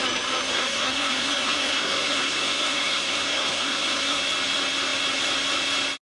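NutriBullet personal blender running at full speed, blending a green smoothie into a smooth liquid: a steady, even motor whine that cuts off suddenly near the end.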